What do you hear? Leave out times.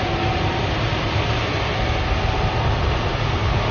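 Airbus A330 jet engines idling while the airliner holds lined up at the runway threshold: a steady low rumble with a hiss above it.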